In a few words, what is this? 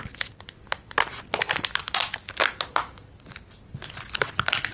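cellophane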